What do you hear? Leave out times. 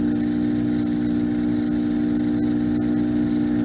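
Steady low electrical hum, a mains-type drone with an even level and no other events.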